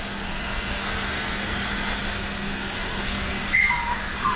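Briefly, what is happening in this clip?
Electric dog clipper running steadily through the coat, its head fitted with a suction hose, giving a constant hum.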